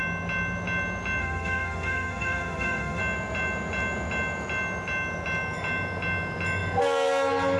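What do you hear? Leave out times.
Norfolk Southern diesel freight locomotives approaching.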